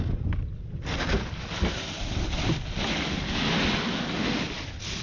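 Wind buffeting the microphone over the rush of water from a boat running at speed, surging up and down.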